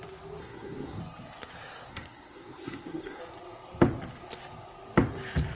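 A knife cutting through a wheel of semi-hard aged cheese on a wooden cutting board: quiet handling with faint ticks, then three sharp knocks in the last two seconds.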